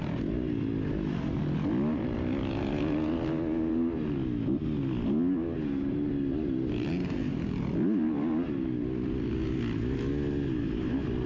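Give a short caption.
Motorcycle engine heard from an on-board camera while lapping a circuit.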